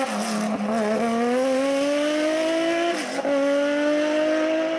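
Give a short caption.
Several hillclimb race cars driven flat out one after another. Their engines rev hard and rise in pitch, dropping sharply at each gear change or lift.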